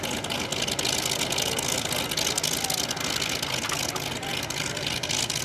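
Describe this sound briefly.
Douglas A-1 Skyraider's large radial piston engine running steadily at low power on the ground.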